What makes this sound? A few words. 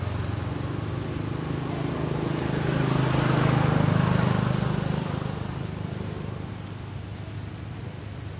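vehicle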